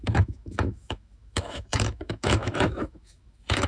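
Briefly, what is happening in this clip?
Hard plastic toy parts being handled, giving irregular clicks, clacks and scrapes with short pauses between them.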